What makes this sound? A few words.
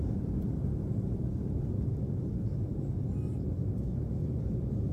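jet airliner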